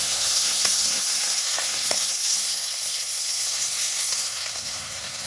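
Rohu fish pieces sizzling steadily as they fry in hot oil in a steel kadai. The sizzle swells near the end as a second piece goes into the oil.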